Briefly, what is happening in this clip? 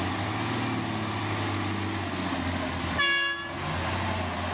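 Fuso self-loader truck's diesel engine pulling steadily under the load of an excavator.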